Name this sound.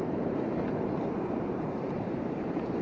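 dam spillway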